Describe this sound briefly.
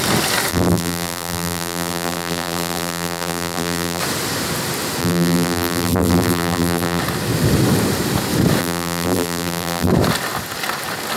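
Violent thunderstorm: a heavy downpour making a steady rushing hiss, broken by frequent sharp cracks and bangs of thunder.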